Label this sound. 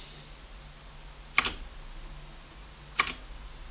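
computer keyboard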